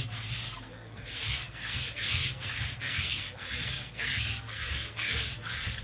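Sticky lint roller rolled quickly back and forth over a table cover, each stroke a rasping, peeling rub, about two or three strokes a second. The strokes break off briefly about half a second in, then resume and stop near the end.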